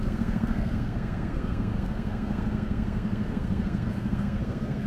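City street ambience: a steady low rumble of road traffic engines, with voices in the background.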